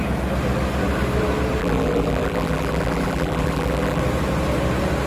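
Two diesel tractor engines, a Mahindra Arjun 605 and an HMT 5911, working hard under load as they pull against each other in a tug of war, with a steady fast low chugging. A thin tone rises slowly in pitch through most of it.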